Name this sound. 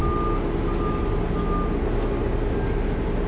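truck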